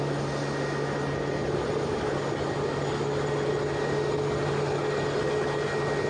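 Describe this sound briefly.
Airbus A320neo's Pratt & Whitney PW1100G geared turbofan engines running at taxi power as the airliner taxis past: a steady rush of engine noise with a high, even whine.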